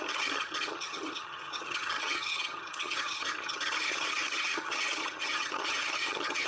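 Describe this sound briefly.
Continuous rubbing and scraping noise, uneven, with many small scratches: handling noise from a recording phone's microphone brushing against fabric or a pocket.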